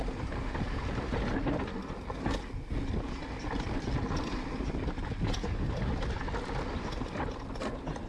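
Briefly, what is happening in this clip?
Mountain bike riding down a trail: a steady rumble of wind on the microphone mixed with the tyres rolling and the bike rattling over rough ground, with a few brief dips in the noise.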